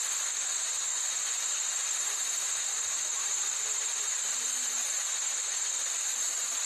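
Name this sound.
insects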